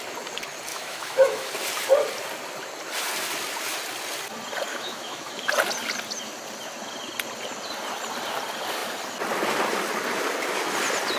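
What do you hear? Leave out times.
Plastic sheeting over low seedling tunnels rustling in bursts as it is lifted and pulled back, with water trickling in the flooded furrows and a few short, high bird chirps.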